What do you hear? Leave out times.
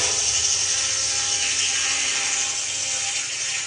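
Sawmill bandsaw cutting a golden teak log.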